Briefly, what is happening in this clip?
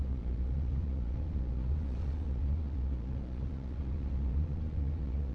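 Steady low rumble of a car's engine and tyres heard from inside the cabin, with the hiss of tyres on a rain-wet road.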